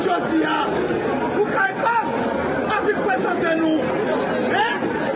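Speech: a man speaking loudly to a crowd, with other voices chattering over and around him.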